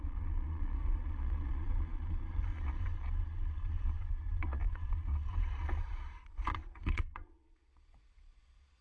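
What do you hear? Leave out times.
Steady wind and road rumble from travelling along a road.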